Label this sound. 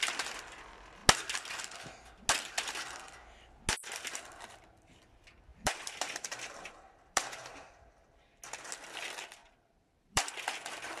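stand fan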